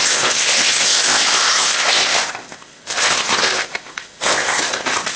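A popcorn snack bag crinkling and rustling as it is pulled open by hand: one long stretch of about two and a half seconds, then after a short pause two shorter stretches.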